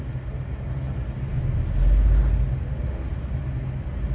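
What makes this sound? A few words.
background rumble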